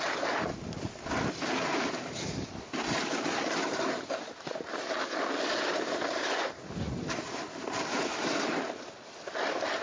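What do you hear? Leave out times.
Snowboard sliding on firm groomed snow.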